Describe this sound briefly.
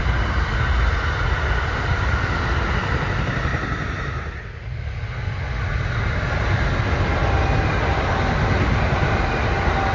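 Kintetsu electric trains passing on the line, with a steady rumble of wheels on rail.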